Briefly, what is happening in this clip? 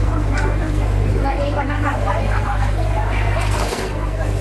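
Busy wet-market stall: people talking in the background over a steady low hum and the bubbling of aerated live-seafood tanks.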